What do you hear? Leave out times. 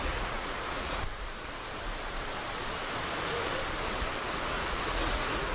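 Water jets and cascades of a large memorial fountain splashing into its pool, a steady, loud rush of falling water.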